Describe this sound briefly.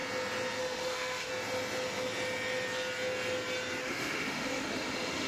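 Weinig Unimat 23 four-sided planer running, its cutterheads planing a wet softwood board: a loud, even machine noise with a steady hum through it.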